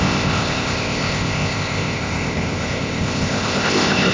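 NJ Transit bi-level MultiLevel passenger cars rolling past close by, a steady loud rolling noise of wheels on the rails.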